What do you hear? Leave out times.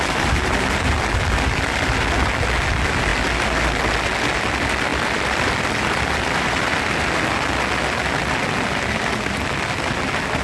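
Steady rain falling on wet paving stones: an even hiss with no breaks.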